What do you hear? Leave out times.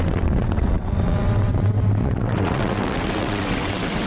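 Onboard sound of a radio-controlled FPV aircraft in flight: a steady motor and propeller hum over wind noise on the microphone.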